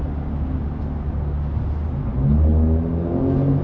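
City street traffic with a steady low engine hum. About two and a half seconds in, a vehicle's engine rises in pitch as it accelerates, the loudest moment.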